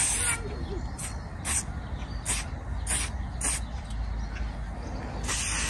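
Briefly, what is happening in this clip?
Aerosol spray paint can hissing in many short bursts.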